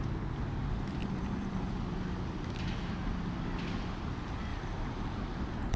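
Steady low rumble of distant city traffic. About five and a half seconds in, a single sharp knock as the chest-mounted camera is jolted by the angler's movement with the rod.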